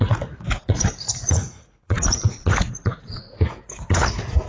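A basketball being dribbled on a hardwood gym floor, making irregular sharp bounces, mixed with footfalls and brief high squeaks of sneakers on the court.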